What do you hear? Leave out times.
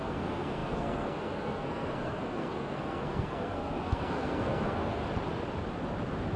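Small sea waves washing onto a sandy shore in a steady wash of surf, with wind buffeting the microphone.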